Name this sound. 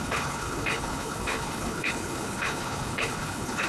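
ticking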